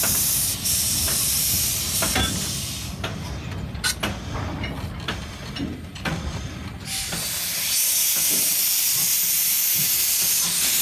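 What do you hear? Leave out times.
Steam hissing loudly from a Baldwin narrow gauge steam locomotive as it shunts.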